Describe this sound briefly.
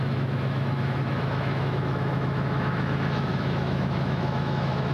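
Union Pacific GE C45ACCTE (ES44AC) diesel locomotives working a freight train, a steady low engine drone that grows slightly louder as the train approaches.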